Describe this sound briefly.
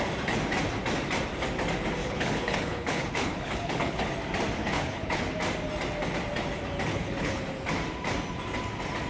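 New York City Subway R142A train pulling into an elevated station.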